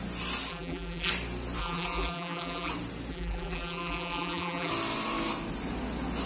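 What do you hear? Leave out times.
Bench grinder running with a part pressed against its wheel in repeated passes. Each pass brings a loud, high grinding hiss over the motor's steady hum.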